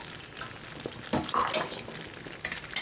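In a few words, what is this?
spoon in pot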